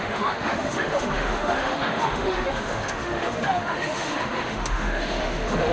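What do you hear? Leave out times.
A crowd of people chatting all at once in a packed room: a steady babble of overlapping voices with no single speaker standing out.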